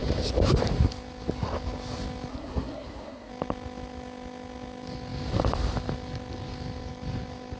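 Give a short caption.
Steady electrical hum with a few even overtones.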